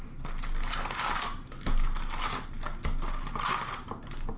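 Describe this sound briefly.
Foil trading-card packs crinkling and tearing as they are opened by hand. The rustling comes in repeated bursts, with a few sharp knocks in between.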